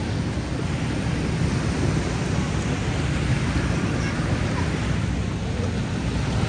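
Gentle ocean waves breaking and washing on a sandy beach, a steady hiss of surf.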